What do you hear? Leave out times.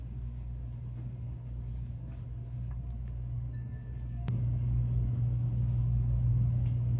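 Steady low rumble of a moving vehicle.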